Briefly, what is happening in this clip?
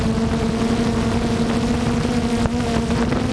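Small multirotor drone's electric motors and propellers humming steadily at one pitch, close up as heard from the camera carried on the drone, with wind rushing on the microphone.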